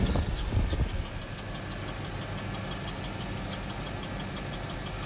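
2009 GMC Sierra's 5.3-litre V8 running with a rapid, steady tick, about five a second: one of its lifters has collapsed.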